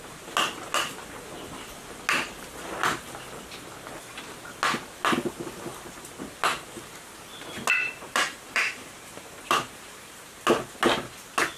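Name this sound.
stator rewinding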